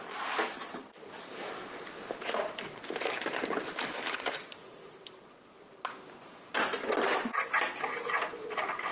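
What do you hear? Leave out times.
Irregular clicks, knocks and rustling of small parts and hand tools being handled on a workbench.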